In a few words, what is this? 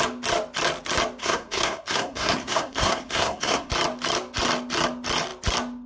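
impact wrench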